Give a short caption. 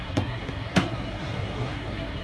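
Steamer pot on the boil: a steady rush of steam and boiling water.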